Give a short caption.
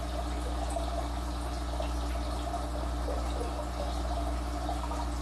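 Aquarium sponge filter bubbling steadily, with many small bubble pops over a constant low hum.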